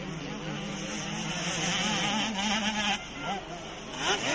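Motocross bike engines buzzing and revving as the bikes race along the track, their pitch rising and falling.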